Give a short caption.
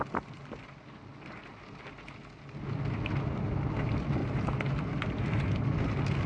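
Wind and road noise from a moving vehicle.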